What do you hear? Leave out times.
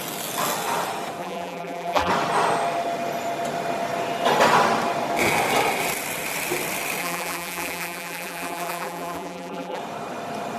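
Robotic MIG welding arcs on a steel frame, a dense crackling sizzle that stops and starts a few times.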